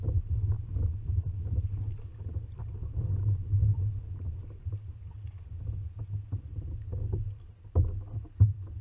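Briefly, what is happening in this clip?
Steady low rumble of wind and water around a kayak.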